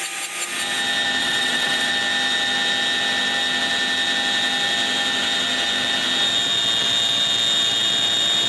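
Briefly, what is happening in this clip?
CH-47 Chinook helicopter: the high steady whine of its twin turboshaft engines over the noise of its tandem rotors. The sound changes abruptly several times between shots, with a rougher stretch of rotor and wind noise and little whine in the later part.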